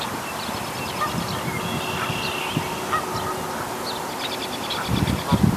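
Canada geese honking. A low, rumbling noise comes in about two-thirds of the way through and is the loudest thing near the end.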